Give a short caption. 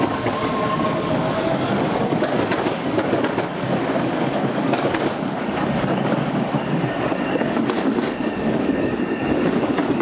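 A new MBTA 1900 series Red Line subway train pulling into the station. It starts with a steady motor whine.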